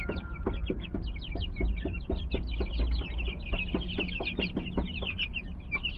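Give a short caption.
A flock of 38-day-old silver laced Wyandotte chicks cheeping continuously, many high-pitched chirps overlapping at once.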